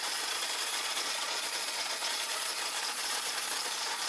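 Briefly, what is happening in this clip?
National 1600-watt mixer grinder running at full speed, grinding hard pieces of dried turmeric root into powder in its small stainless-steel dry jar: a loud, steady whirring grind.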